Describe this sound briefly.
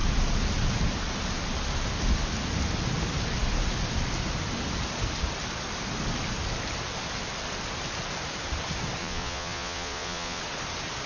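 Thunderstorm: steady rain with rolling thunder.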